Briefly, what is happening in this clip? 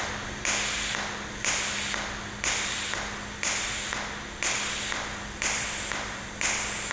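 Pulsed TIG welding arc from an EWM Picotig welder.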